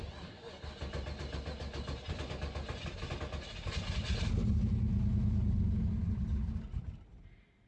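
Turbocharged engine with FiTech fuel injection on E85 being cranked by the starter for about four seconds, then firing and running louder and deeper for a few seconds before cutting out about seven seconds in. It is a hard start, which the owner takes to mean it needs a little more cranking and after-start fuel.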